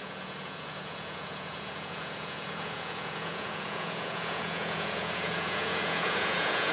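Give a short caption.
A Kominato Railway KiHa 200 diesel railcar runs past at close range.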